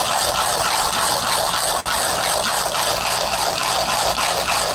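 Millwright hand coffee grinder being cranked, its burrs crunching through coffee beans for an espresso dose in a steady run of fine, rapid crackling strokes, with a brief break about two seconds in.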